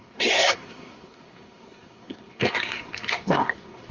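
A short breathy sound about half a second in, then a brief run of rustling and crinkling from hand-knitting and yarn being handled, as a project is set down and the next one picked up.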